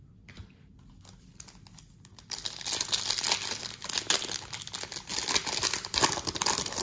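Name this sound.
card pack wrapper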